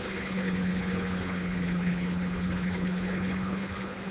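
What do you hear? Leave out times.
Stump grinder's engine running steadily.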